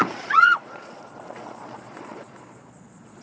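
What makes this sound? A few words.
gunshot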